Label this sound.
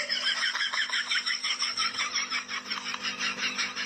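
laughter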